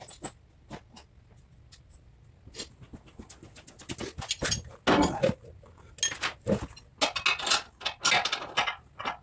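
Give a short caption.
Metal parts clinking as a bolt is fitted into the frame's suspension mount.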